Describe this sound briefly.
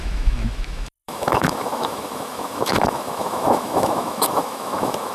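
Kayak paddle strokes on fast floodwater: irregular splashes and sharp knocks over a steady rush of water, with low wind rumble on the microphone at times.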